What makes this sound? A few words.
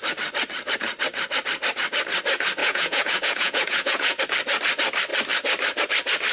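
hand saw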